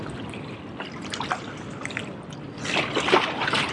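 Small waves lapping and trickling against jetty rocks, with scattered drips and a louder wash of water about three seconds in.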